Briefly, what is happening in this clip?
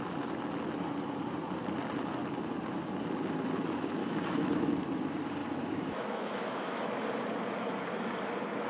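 Traffic on a wet, slushy road.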